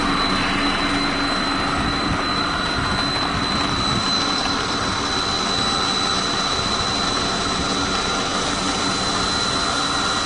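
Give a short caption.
Snack-food frying line machinery running steadily: an even mechanical drone with a thin, steady high whine over it.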